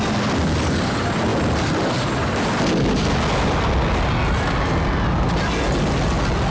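Helicopter exploding in mid-air: a dense, sustained blast rumble that grows heavier in the bass about three seconds in.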